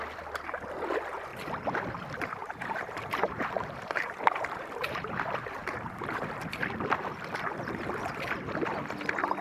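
Kayak paddle strokes in calm water: a continuous patter of small, irregular splashes and drips as the blades dip in and come out.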